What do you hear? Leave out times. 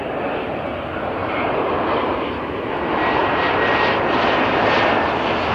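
Twin rear-mounted GE CF34 turbofans of a Mitsubishi (Bombardier) CRJ-702ER regional jet running: a continuous jet roar with a thin turbine whine over it. The roar swells and fades as the aircraft approaches and takes off. It is loudest.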